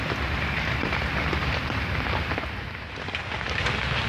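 Rain dripping in a tropical forest: a steady patter with scattered single drops, and two sharper clicks about one and two seconds in.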